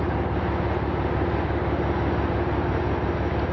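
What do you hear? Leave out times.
Narrow gauge diesel locomotive engine running steadily with a fast low throb.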